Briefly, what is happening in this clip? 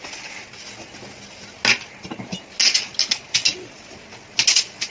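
A cloth wiping across a glass tabletop and being flapped out, heard as scattered light taps, ticks and rustles in short clusters.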